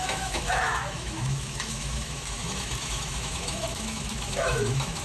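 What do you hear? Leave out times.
Pancake batter sizzling in an enameled cast-iron skillet, with spatula scrapes and small clicks and taps of a metal batter scoop against the pan.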